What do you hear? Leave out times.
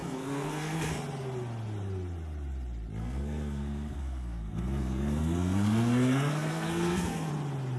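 A 4x4's engine revving hard again and again, its pitch rising and falling several times.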